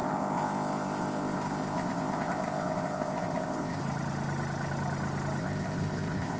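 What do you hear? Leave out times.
Kubota B2441 compact tractor's three-cylinder diesel engine running steadily at low revs, its tone unchanging.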